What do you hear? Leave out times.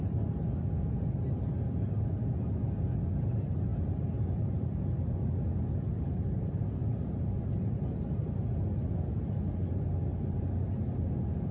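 Steady in-flight cabin noise of an Embraer E190 airliner: its General Electric CF34 turbofan engines running and the airflow over the fuselage, heard from inside the cabin as a deep, even rush with a faint steady tone.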